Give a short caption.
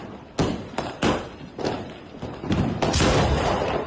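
Firecrackers and fireworks going off: many sharp bangs in quick, irregular succession, some overlapping.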